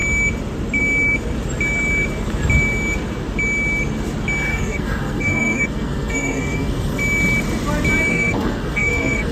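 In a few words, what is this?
truck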